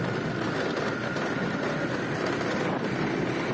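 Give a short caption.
Motorized two-wheeler being ridden along a street: a steady rush of wind and road noise with the engine running underneath.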